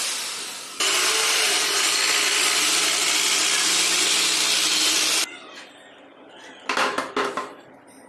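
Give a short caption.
Corded electric drill spinning up with a brief rising whine.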